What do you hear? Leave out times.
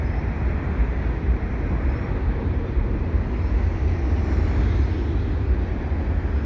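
Double-stack container train's well cars rolling past, a steady noise of steel wheels on rail that grows slightly louder as it goes.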